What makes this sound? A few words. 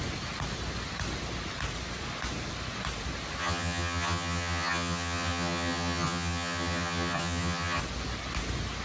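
striking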